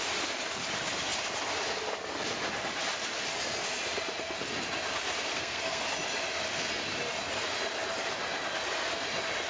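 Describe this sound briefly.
CN freight train's covered hopper cars rolling past: a steady rumble and clatter of steel wheels on the rails, with a steady ringing tone running through it.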